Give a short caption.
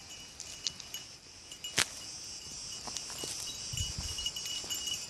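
Steady high-pitched insect chorus, typical of cicadas on a hot day.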